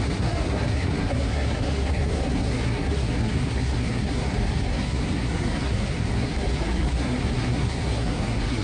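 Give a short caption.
Automatic car wash heard from inside the car's cabin: rotating brushes scrubbing over the windshield and water spraying on the body, a loud, steady rumble. The rumble is muffled by the closed car.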